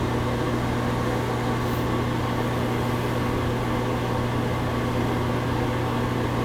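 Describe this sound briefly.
Steady low mechanical hum with a faint hiss, like an electric fan or motor running in a small tiled room.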